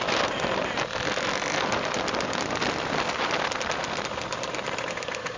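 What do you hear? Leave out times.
Many small scooter engines running together as a pack of scooters rides slowly in traffic.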